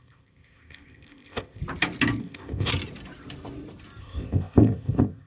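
Irregular knocks and thumps on an aluminium boat's deck and hull, the loudest near the end, as someone moves across the boat and grabs a rod from its holder.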